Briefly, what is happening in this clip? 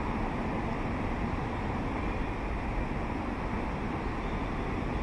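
Steady outdoor urban background noise on a railway station platform: an even rumble and hiss with no distinct events.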